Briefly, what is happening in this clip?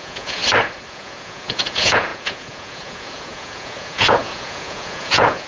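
Kitchen knife slicing a carrot on a plastic cutting board.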